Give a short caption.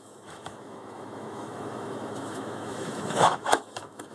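Handling noise from a phone camera being moved and set down on a desk.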